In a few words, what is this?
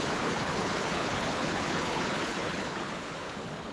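river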